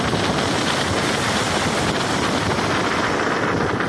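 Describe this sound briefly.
Wind rushing over the microphone of a phone held at the window of a moving car, with the car's road noise under it: a loud, steady rush.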